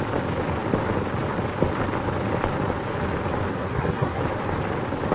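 Steady hiss and crackle of an old optical film soundtrack, with scattered faint clicks and a faint steady hum.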